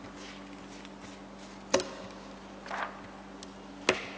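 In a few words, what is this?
click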